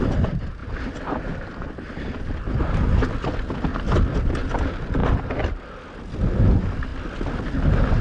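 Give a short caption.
Enduro dirt bike engine revving up and down over a trail.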